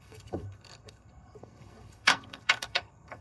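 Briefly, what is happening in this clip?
Metal hand tools clinking and knocking against engine parts.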